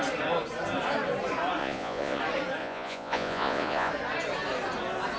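Indistinct chatter of many people talking at once in a large room, a steady hubbub with no single voice standing out. A sharp click comes about three seconds in.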